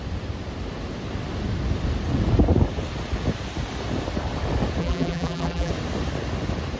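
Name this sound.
ocean waves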